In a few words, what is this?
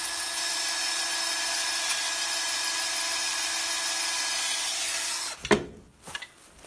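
cordless drill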